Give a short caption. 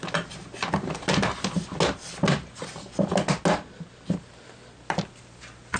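Plastic clicks and knocks as the grille and housing of a Holmes twin window fan are fitted back together.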